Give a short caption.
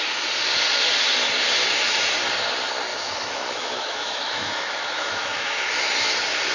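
Leonardo AW139 helicopter running on the ground with its rotors turning: a steady turbine whine from its twin turboshaft engines over the rush of the main and tail rotors, swelling and easing slowly in loudness.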